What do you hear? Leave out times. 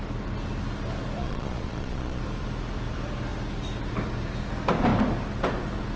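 Construction-site noise: irregular hammer blows and bangs over the steady drone of an engine running.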